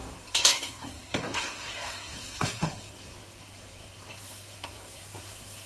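A few sharp knocks and clanks, like metal or hard objects being handled, with the strongest about half a second in and again near two and a half seconds in, over a low steady hum.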